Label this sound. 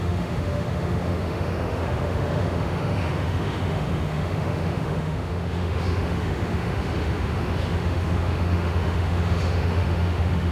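boat engine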